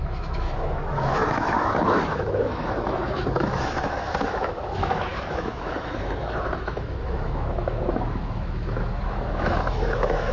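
Skateboard wheels rolling and carving through a concrete bowl: a steady rumble that swells louder about one and a half seconds in and again near the end.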